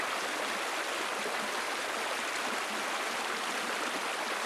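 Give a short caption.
A rocky stream's water rushing over stones.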